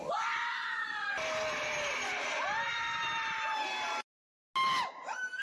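People screaming in a haunted house: several long, high-pitched screams that rise and then hold, overlapping one another. About four seconds in, the sound drops out completely for half a second, then shorter yells follow.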